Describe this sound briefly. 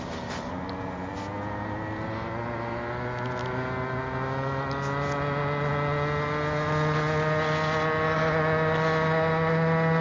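Homelite 23cc two-stroke trimmer engine on a friction-drive motorized bicycle, running at high revs as the bike approaches, growing steadily louder with its pitch slowly rising.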